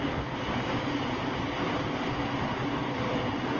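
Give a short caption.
Running noise heard inside an E231-1000 series electric train (equipment-renewed car) moving at steady speed.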